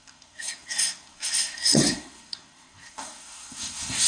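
Cross-stitch canvas being handled while a thread is finished off: a few short rustles of thread and fabric, with one sharp thump about two seconds in, the loudest sound.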